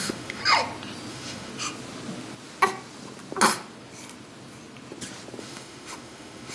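Newborn baby's small grunts, snorts and squeaky breaths, a few short separate noises, the loudest under a second in and about three and a half seconds in.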